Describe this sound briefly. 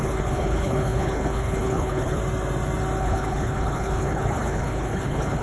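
Engine running steadily to power the hydraulics of a forestry trailer's log-loading crane, with a steady hydraulic whine that wavers briefly as the crane works.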